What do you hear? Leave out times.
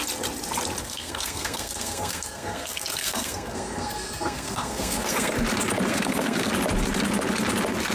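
Water running from a tap into a laundry sink while a mop is rinsed under it, with small knocks of the handle and mop against the sink.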